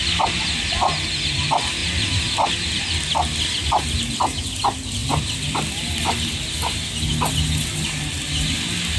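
A hen clucking faintly over and over, short single clucks about one to two a second, over a faint steady high hiss.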